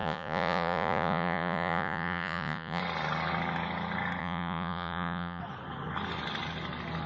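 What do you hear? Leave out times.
Heavy truck diesel engine with a straight-through exhaust running at a steady idle.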